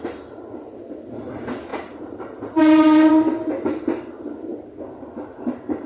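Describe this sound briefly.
JR 205 series electric commuter train running, heard from the driver's cab, with scattered clicks from the rails.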